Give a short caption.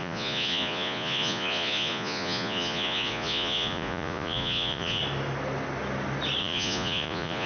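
Many caged budgerigars chattering and chirping at once, a continuous overlapping mix of warbles and squawks. A steady low hum runs underneath.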